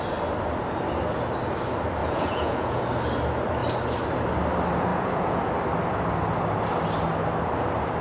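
Steady outdoor din of distant vehicle traffic, with a low engine hum that strengthens about halfway through and a few short bird chirps.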